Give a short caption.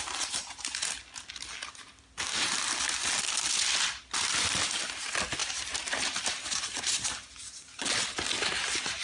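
Paper wrapping sheets rustling and crinkling as they are folded back and handled, in uneven bursts with short pauses.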